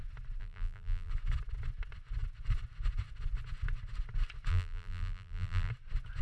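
Mountain bike riding fast down a dirt trail: tyres running over dirt and leaf litter, with many small clicks and rattles from the bike over bumps. Heavy, gusting wind rumble on the camera's microphone.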